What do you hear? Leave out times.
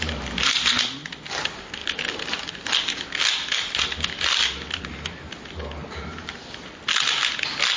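A 3x3 Rubik's cube being turned rapidly by hand.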